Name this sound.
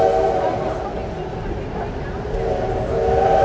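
steam whistle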